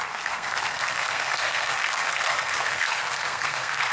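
Studio audience applauding a punchline, a dense patter of many clapping hands that builds over the first second and then holds steady.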